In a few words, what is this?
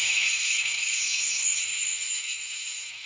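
gas leak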